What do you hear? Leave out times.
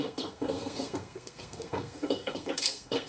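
Metal tongs and a paper towel rubbing and scraping rapidly around the inside of a hot carbon steel wok during seasoning.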